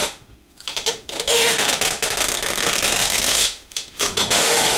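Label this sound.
packing tape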